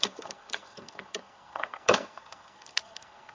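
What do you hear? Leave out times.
cKc Voyager large chopping knife biting into a reclaimed 2x4 with light, wrist-driven chops.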